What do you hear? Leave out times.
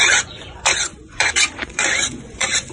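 A metal spatula scraping and clanking against a steel wok as salt is dry-roasted, in about eight irregular clinks and scrapes.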